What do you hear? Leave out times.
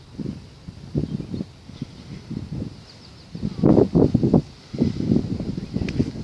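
Wind buffeting the microphone in irregular, uneven low bursts that come and go.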